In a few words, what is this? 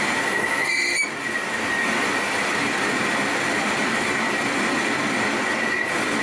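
lathe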